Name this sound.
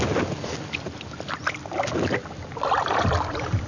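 kayak paddle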